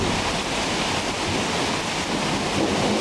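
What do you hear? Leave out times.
Heavy rain falling in a steady downpour, with wind gusting.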